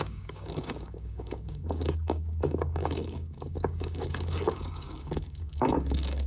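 Strands of pearls being handled and sorted on a board: the pearls click and rattle against each other in quick, irregular taps, with a louder burst of handling noise near the end. A low steady hum runs underneath.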